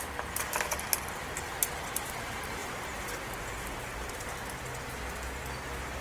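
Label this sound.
squirrel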